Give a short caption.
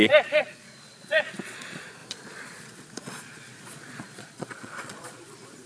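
Football being kicked on an artificial-turf pitch during a small-sided game: several sharp thuds of boot on ball, with short shouts from players scattered through.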